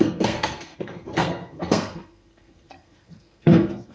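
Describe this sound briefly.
Paper biscuit-roll wrapper crinkling and rustling in several irregular bursts as it is handled.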